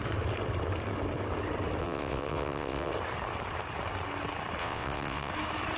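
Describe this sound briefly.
Wind buffeting the microphone and tyre noise on asphalt from a moving vehicle.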